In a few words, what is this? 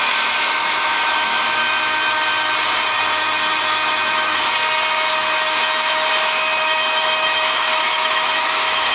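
rotary tool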